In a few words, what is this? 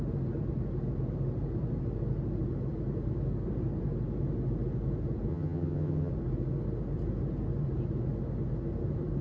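engine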